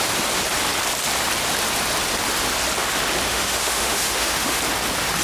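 Shallow water splashing and surf washing over a rocky reef as someone wades in, a steady rushing with a few louder splashes.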